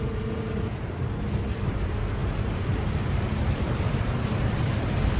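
Homemade light aircraft in flight, heard from a camera mounted on the plane: a steady engine drone under a loud rush of wind, growing slightly louder.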